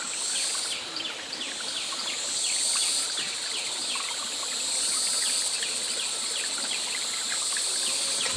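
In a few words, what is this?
insects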